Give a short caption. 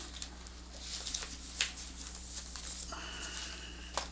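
Paper and a paperback textbook being handled and moved about on a desk: rustling pages and sliding paper with scattered light clicks and knocks, over a low steady hum.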